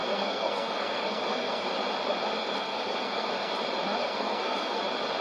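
Sony ICF-2001D receiver tuned to 11530 kHz AM and playing a weak shortwave signal. It gives a steady rushing noise, with the broadcast voice buried in it and too faint to make out.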